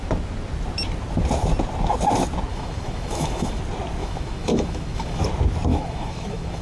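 Low, uneven rumble under scattered knocks and clicks of fishing gear and feet on a fiberglass bass boat deck, the sharpest knock about halfway through.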